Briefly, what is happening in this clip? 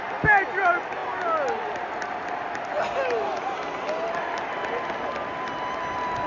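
Stadium crowd cheering and applauding just after a goal, with nearby fans shouting.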